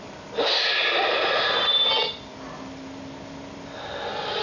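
Film trailer soundtrack played through a portable DVD player's small speaker: a loud, sudden rush of noise lasting about a second and a half, then quieter, with a swelling whoosh near the end.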